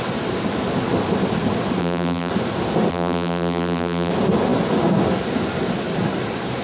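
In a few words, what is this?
thunderstorm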